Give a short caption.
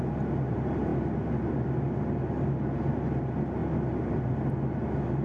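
Steady cabin noise of a jet airliner in cruise, heard inside the cabin: engine and airflow noise with a steady low hum, unchanging throughout.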